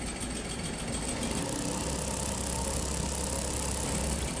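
Small candle-heated model heat engines running, a faint, steady mechanical sound with a low hum and a high hiss that comes in about a second in.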